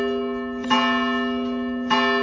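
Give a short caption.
Birdsong, with high chirps and a low cooing call repeated over and over.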